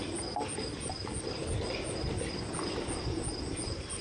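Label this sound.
insects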